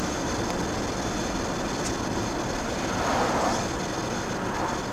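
Steady road and engine noise inside a moving car's cabin, tyres running on a wet road. There is a slight swell about halfway through.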